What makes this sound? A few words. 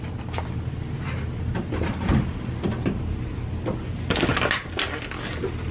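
household handling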